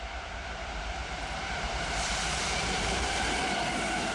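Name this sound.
freight train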